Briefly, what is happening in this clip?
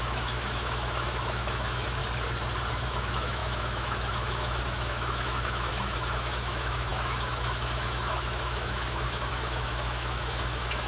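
Steady trickling and lapping of koi pond water over a low steady hum, with a few short splashes as koi take pellets at the surface from a hand.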